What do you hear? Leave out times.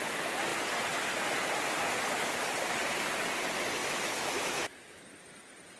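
Fast-flowing, flood-swollen river water rushing through a stone and bamboo weir as a loud, steady roar of water.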